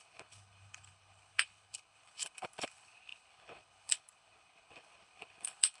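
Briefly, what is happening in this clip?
Carving knife cutting notches into a small wooden fir-tree figure: quiet scraping strokes of the blade with a few sharp clicks at irregular intervals as cuts go through.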